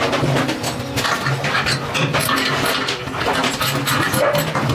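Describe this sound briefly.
Rapid metallic clicking and rattling from the bolt latch of a steel kennel door being worked by hand.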